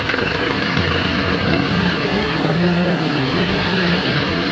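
Vintage biplane's piston engine idling steadily at low revs.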